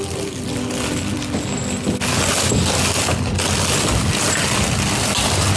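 Clear plastic bag crinkling in repeated rustles as it is pulled off and handled around a heat press plate attachment, starting about two seconds in.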